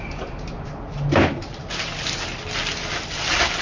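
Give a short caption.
Heavy-duty cardboard shipping box being torn and pulled open by hand, a run of crackling rips and scrapes.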